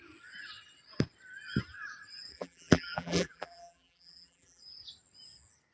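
Small birds chirping and trilling over and over, with a few sharp knocks between about one and three and a half seconds in.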